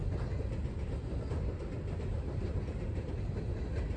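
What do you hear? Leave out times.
Empty Norfolk Southern coal hopper cars rolling past: a steady, loud rumble of steel wheels on the rails with the clickety-clack of wheels crossing rail joints.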